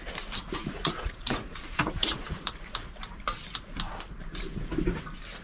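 Irregular light clicks and taps, a few a second, over a faint low hum.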